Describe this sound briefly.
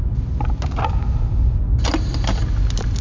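A turntable being readied: a low, steady rumble with scattered clicks and small knocks as a vinyl record is set on the platter and the tonearm is lowered toward the spinning disc.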